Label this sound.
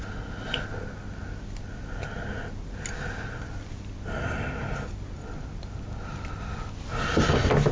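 handling noise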